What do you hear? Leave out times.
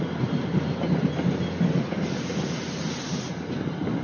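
NJ Transit push-pull train, a GP40PH-2 diesel locomotive leading Comet coaches, passing close at speed.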